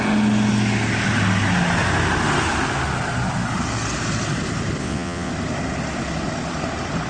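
Twin Pratt & Whitney R-1830 radial engines of a PBY-6A Catalina amphibian running as it rolls down a runway during an engine test run, a steady drone that fades as the plane moves away.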